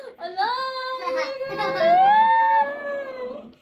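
A voice holding one long, steady 'ooh' note for over three seconds. A second, higher voice slides upward over it for about a second in the middle. Both cut off just before the end.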